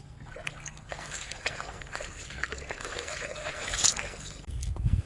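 Water splashing and dripping as a wet cast net is hauled out of a river, with a louder splash about three and a half seconds in and a low thud near the end.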